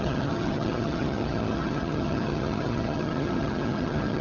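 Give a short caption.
Steady machine hum of a TRAUB TNA 300 CNC lathe standing powered up.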